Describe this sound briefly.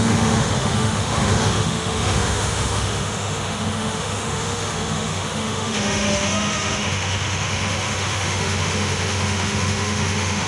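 Heavy diesel dump truck engine running steadily as the truck manoeuvres.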